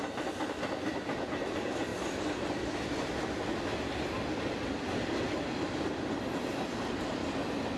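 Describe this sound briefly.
Freight cars of a mixed manifest train (boxcars, a tank car and autoracks) rolling steadily past on the rails, a continuous rumble with the clickety-clack of steel wheels over the rail joints.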